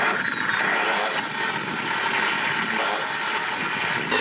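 AEG 9-inch angle grinder switched on with a sudden start and running free at full speed with a steady high whine, then starting to wind down about four seconds in. The grinder is faulty: its switch contacts keep welding together and it sparks and arcs as it runs.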